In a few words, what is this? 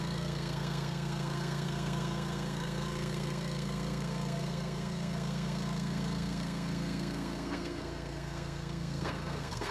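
engine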